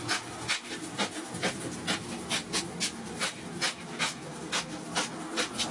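Hand hammer striking red-hot steel cut from a disc brake rotor on an anvil: sharp metallic blows at a steady pace of about two a second, the glowing blank being forged flat into a knife.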